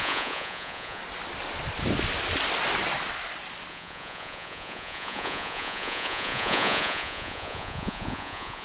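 Sea waves washing ashore, the noise swelling and falling back four times a few seconds apart.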